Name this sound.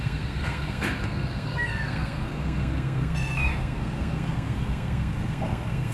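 kitten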